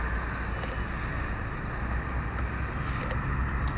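Steady low rumble and hiss of outdoor background noise, with a few faint ticks.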